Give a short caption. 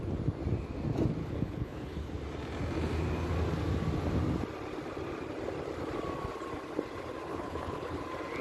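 Wind buffeting the microphone.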